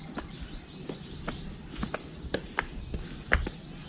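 Irregular sharp clicks and knocks, several a second, the loudest about three and a half seconds in, with faint high bird-like chirps in the background.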